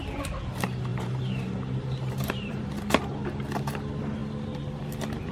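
A kitchen knife scraping and clicking on pumpkin rind as the pumpkin is peeled by hand, in irregular sharp clicks, the loudest about three seconds in. A steady low hum and a few bird chirps sit underneath.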